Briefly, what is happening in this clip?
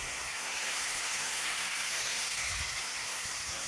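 A Lego 9V train running on its plastic track.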